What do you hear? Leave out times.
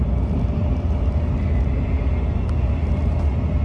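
Shinkansen bullet train running at speed, heard from inside the passenger car: a steady, loud low rumble of wheels and running gear, with a faint high whine coming and going.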